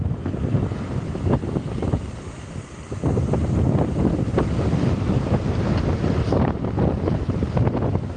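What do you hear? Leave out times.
Wind buffeting the microphone of a handlebar-mounted camera on a moving bicycle.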